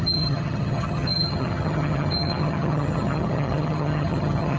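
Touch-control cooker hob beeping three times, short high beeps about a second apart, as its heat is turned down on a pot of boiling rice. A steady low hum runs underneath.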